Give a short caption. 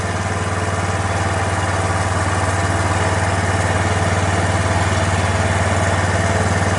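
A diesel engine running steadily.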